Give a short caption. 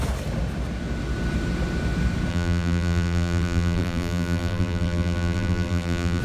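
Forklift engine running at a steady idle, with a few sharp knocks.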